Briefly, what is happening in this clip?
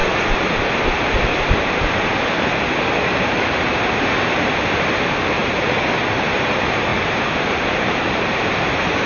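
Mountain stream rushing over rocks in whitewater rapids: a steady, dense rush of water.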